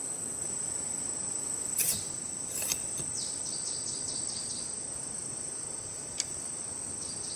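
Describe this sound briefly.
Steady high-pitched insect chorus of the forest.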